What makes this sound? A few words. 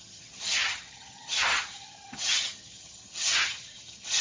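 broom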